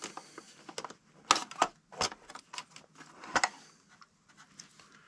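Light clicks and taps as the plastic shell of a Menards O gauge F3 model locomotive is worked free and the chassis lifted out by hand, a handful of sharper clicks among softer handling noise.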